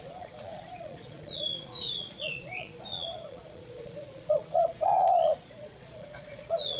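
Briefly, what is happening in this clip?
Spotted dove (tekukur) cooing again and again in its rolling phrases.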